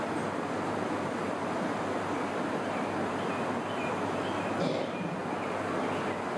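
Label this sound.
rain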